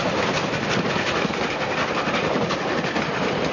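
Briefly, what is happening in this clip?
Steam locomotive of the NZR Ww class running with its train.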